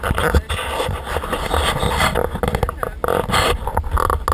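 Forks scraping and tapping on a metal baking tray and a plate, among a string of knocks and rustles, with a sharp knock right at the start.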